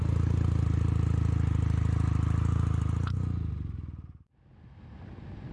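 Kawasaki W800 air-cooled parallel-twin engine running loud and steady with a fast, even pulse. It falls away to almost nothing about four seconds in, then wind and road noise of the ride build back up.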